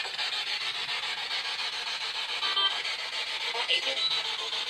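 PSB7 spirit box sweeping through radio channels: a steady, choppy hiss of static that flutters rapidly as it hops stations, with brief snatches of radio sound. One snatch near the end is taken by the investigators for the words "I hate him".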